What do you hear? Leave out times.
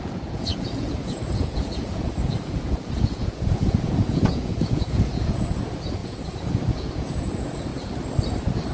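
Open-air city ambience.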